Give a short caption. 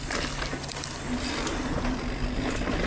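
Mountain bike rolling down a dirt and rock trail, heard from a camera on the rider: a steady rumble of tyres and wind with scattered sharp clicks and rattles, growing louder as it gathers speed.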